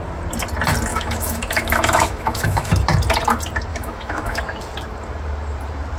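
Oil dripping and splashing from a Haldex coupling into a catch container as its pump is worked loose, with small clicks and knocks from handling the pump.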